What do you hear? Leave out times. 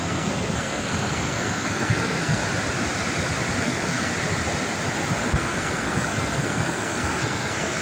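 Mountain waterfall pouring over rocks: a steady, unbroken rush of water.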